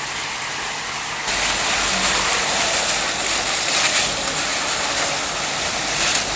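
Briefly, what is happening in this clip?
Several Oase 35-10E foaming fountain jets running, their frothy water columns splashing steadily down onto pebbles.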